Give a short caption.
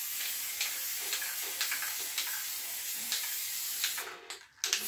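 Aerosol can of gold spray paint hissing: two short spurts.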